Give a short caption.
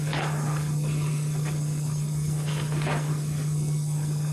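Steady low electrical hum under faint hiss.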